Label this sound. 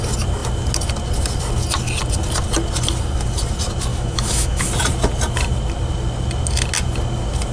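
ignition coil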